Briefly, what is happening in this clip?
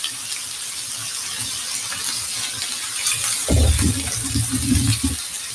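Pork belly slices sizzling on a hot electric grill pan: a steady hiss with faint crackles.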